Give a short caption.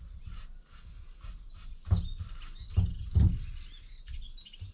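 A paintbrush scrubbing over a plastic jerrycan in short scratchy strokes.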